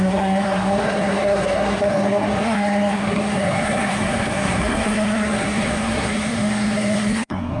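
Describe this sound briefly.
John Deere self-propelled forage harvester running steadily as it picks up a grass swath, a loud machine drone with several steady tones.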